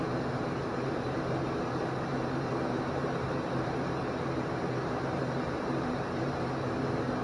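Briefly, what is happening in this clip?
Steady drone inside the cockpit of an ATR 42-500.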